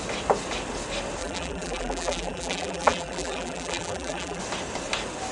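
Wood screw being driven by hand with a screwdriver through a plywood sled base: a few faint, irregularly spaced clicks and creaks as the screw is turned.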